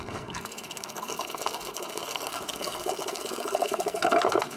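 Cold water pouring from a plastic gallon jug onto ice cubes in an insulated plastic water jug, a steady splashing stream that turns into a short, louder spell of glugging about four seconds in.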